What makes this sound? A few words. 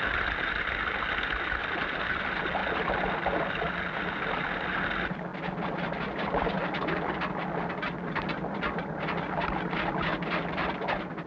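boat engine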